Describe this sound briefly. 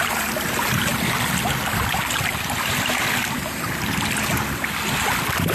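Wind on the microphone over small waves lapping at the water's edge.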